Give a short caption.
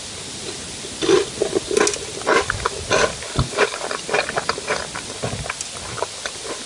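Close-miked biting and chewing of a Puku-Puku Tai, a fish-shaped wafer filled with airy chocolate. It opens with a quick cluster of crisp crunches.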